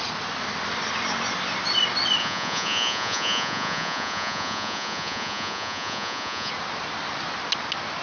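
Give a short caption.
Steady hum of road traffic.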